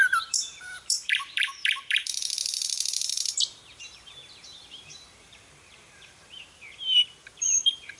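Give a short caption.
Songbird singing in four similar bouts of high chirps, each with a fast trill and a harsh buzzy note, with short pauses between the bouts.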